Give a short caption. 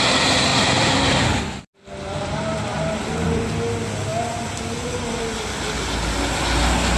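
A Rosalia Indah coach's engine running with tyre and rain hiss on a wet road as it pulls away.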